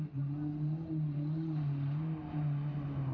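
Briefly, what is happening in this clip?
Modified off-road 4x4's engine running hard at high, steady revs as the vehicle pushes through deep muddy water.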